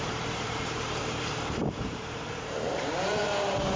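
Steady rushing storm noise of wind and rain, with a brief knock about one and a half seconds in. About two and a half seconds in, an engine revs up and then holds a steady pitch.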